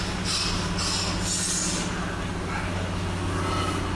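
Steady low hum, with a soft hiss in the first two seconds.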